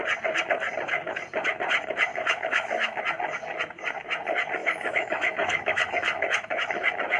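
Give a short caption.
Fast, continuous back-and-forth scraping and rubbing strokes of a hand tool on a hard surface.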